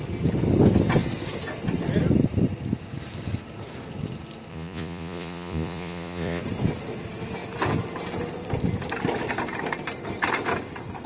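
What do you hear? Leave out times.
Linde R14 electric reach truck driving and manoeuvring with its forks lowered.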